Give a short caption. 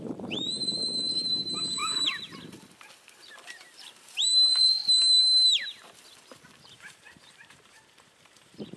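A handler's high whistle commands to a working cattle dog: long, steady, flat whistles.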